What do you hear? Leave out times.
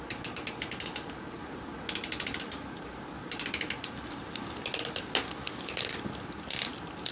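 Rotating bezel of a Leijona Heritage diver's watch being turned by hand: several short runs of rapid ratchet clicks with pauses between.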